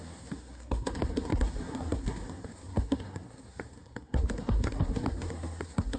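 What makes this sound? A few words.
fireworks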